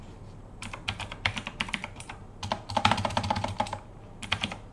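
Typing on a computer keyboard: short irregular runs of key clicks starting about a second in, quickest and densest around three seconds in.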